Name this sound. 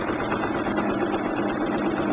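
sewing machine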